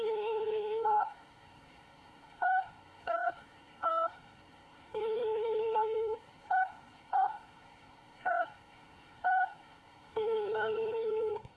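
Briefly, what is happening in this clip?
Smartphone keypad DTMF tones on a phone call: short two-note beeps, one per digit tapped, in quick runs of two to five presses.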